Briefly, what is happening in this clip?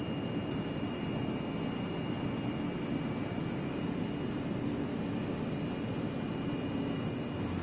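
Steady drone of the parked LORAM rail grinder train's diesel engines running.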